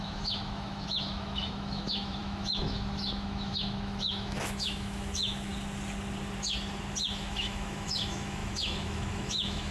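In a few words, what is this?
bird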